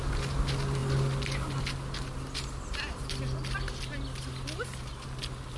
langenfeld, further moor, jogger
jogger passing by while talking
project: : resonanzen - neanderland - social ambiences/ listen to the people - in & outdoor nearfield recordings